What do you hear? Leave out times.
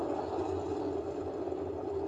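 Falcon 9 rocket's first stage, its nine Merlin engines, heard during ascent as a steady, unbroken rumble.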